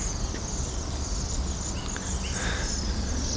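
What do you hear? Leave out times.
A large flock of small winter songbirds calling together from the trees, a steady chorus of thin, high trills and twitters.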